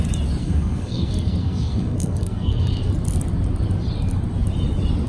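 Small birds chirping in short, irregularly repeated calls over a steady low rumble of outdoor background noise, with a few faint sharp clicks.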